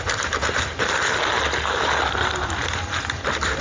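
Paper rustling and crackling with scattered small clicks, a notebook's pages being handled. It grows louder for about two seconds beginning about a second in.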